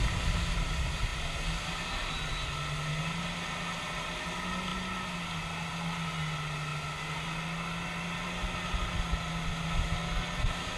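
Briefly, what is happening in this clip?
Speedboat outboard motor speeding up.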